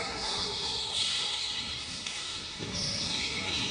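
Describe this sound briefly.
Basketball game on a hardwood gym floor: sneakers squeak in short, high chirps as players cut and stop, a basketball bounces, and players' voices call out.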